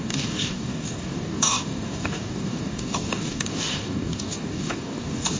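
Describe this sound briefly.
A long-handled metal spoon stirs rice in a small metal camping pot, making a loose string of light clinks and scrapes against the pot. Underneath runs the steady hiss of the camping stove's burner.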